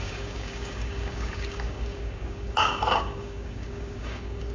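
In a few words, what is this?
stirring sauce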